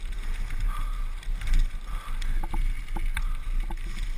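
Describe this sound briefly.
Wind buffeting an action camera's microphone during a bicycle ride along a rough dirt track, with frequent rattles and knocks as the bike goes over the bumps.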